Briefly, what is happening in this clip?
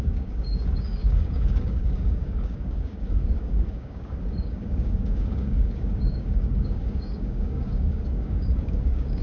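Steady low road and engine rumble inside a vehicle being driven along a paved two-lane highway.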